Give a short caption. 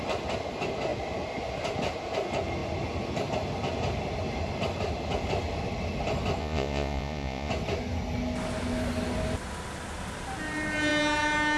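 Train running past on the rails with a rumble and clickety-clack.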